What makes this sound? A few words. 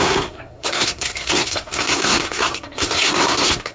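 snack wrapper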